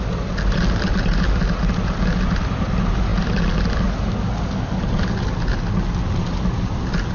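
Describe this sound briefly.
Wind buffeting the microphone of a moving camera: a steady low rumble with scattered light clicks and ticks.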